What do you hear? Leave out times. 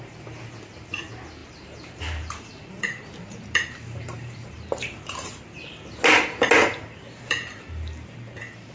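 A metal spoon clinking and scraping against a ceramic plate while eating, in scattered sharp clinks.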